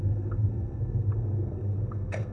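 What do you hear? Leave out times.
Steady low road and tyre rumble inside the cabin of a VW ID.3 electric car driving along, with no engine note.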